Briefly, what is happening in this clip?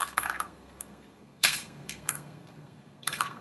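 Irregular clicking of a computer mouse and keyboard, single clicks and quick runs of several, over a faint low room hum.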